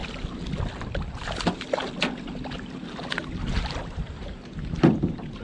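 Hooked smallmouth bass thrashing and splashing at the surface beside the boat, over a low rumble of wind on the microphone. A louder splash comes near the end as the fish is scooped into the landing net.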